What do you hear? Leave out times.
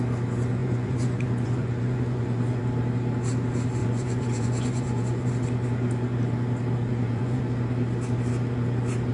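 A No. 2 graphite pencil scratching across sketchbook paper in many short shading strokes, over a steady low hum.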